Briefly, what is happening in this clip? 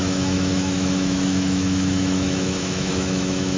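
Cabin noise of a Beechcraft 99's twin turboprop engines and propellers in flight, heard from inside the cabin.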